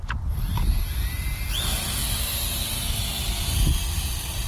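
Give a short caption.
Small drone's motors and propellers heard through its onboard camera, with a low wind rumble.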